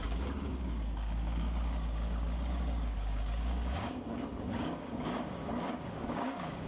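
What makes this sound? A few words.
car engine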